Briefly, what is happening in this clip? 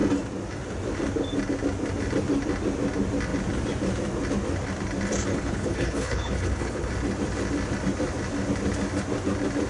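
Passenger train rolling along the track at speed, heard from inside the car: a steady rumble and hum with occasional sharp clicks.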